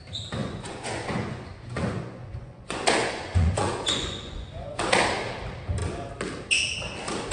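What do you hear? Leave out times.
A squash rally: the ball struck again and again by the rackets and off the walls, each hit a sharp crack with a low thud, echoing around the court. Short high squeaks come in between the hits.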